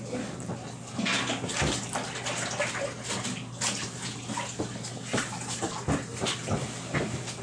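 Table noise of people eating: scattered light clicks, knocks and rustles over a steady low hum.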